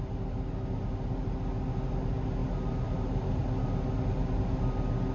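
Heavy earthmover diesel engines running hard under load as the Cat 657 scraper is pushed, a steady rumble that builds slowly. A faint beeping alarm sounds about once a second from about halfway in.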